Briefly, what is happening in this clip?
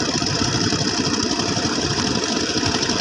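Engine of a two-wheel power tiller working a flooded paddy field, running steadily without a break.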